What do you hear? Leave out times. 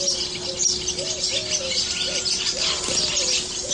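Many small birds chirping and twittering.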